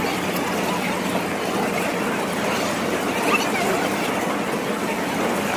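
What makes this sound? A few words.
crowd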